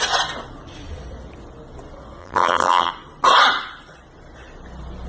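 English bulldog puppy barking in its sleep: three short barks, one at the start and two close together about two and a half seconds in.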